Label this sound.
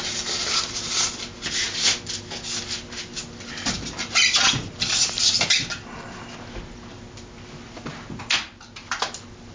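airsoft gun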